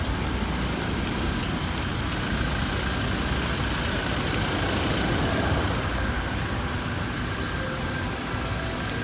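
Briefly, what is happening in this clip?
Cars and SUVs moving slowly through a car park, engines running and tyres hissing on wet pavement, over a steady outdoor rumble.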